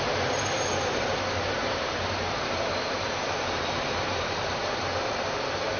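Steady fan-like hiss over a constant low hum, with a brief high-pitched whistle about half a second in.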